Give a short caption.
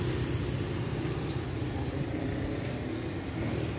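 Wind buffeting the phone's microphone: a steady, loud low rumble.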